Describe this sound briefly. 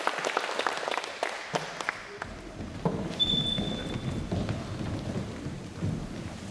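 Audience applauding.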